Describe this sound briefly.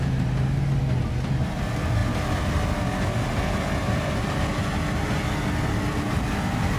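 Toyota FJ Cruiser on portal axles driving off-road through mud and grass, its engine running steadily under load.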